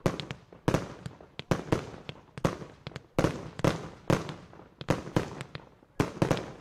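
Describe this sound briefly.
Professional fireworks display.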